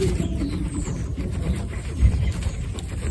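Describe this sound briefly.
Guinea pigs chewing carrot pieces and grass: faint, quick crunching and nibbling over a low rumble.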